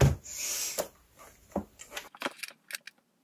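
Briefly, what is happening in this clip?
Cotton fabric pieces rustling in short bursts as they are handled and opened out. Scattered clicks and light knocks come from tools and a pressing board set down on a cutting mat.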